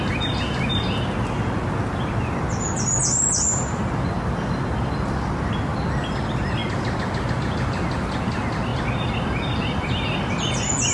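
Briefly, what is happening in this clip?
Birds chirping in the background.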